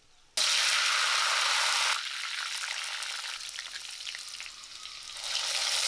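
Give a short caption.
Cooked masala beef frying in hot oil in a cast-iron kadai.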